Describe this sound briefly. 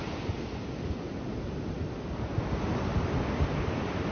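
Ocean surf breaking and washing up a sandy beach, a steady rushing that swells and eases as each set of waves comes in.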